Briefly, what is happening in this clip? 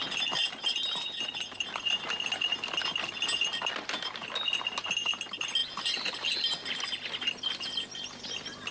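A horse-drawn cart arrives.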